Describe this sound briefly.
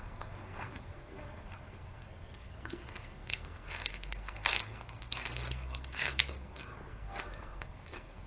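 Raw cabbage leaf being bitten and chewed.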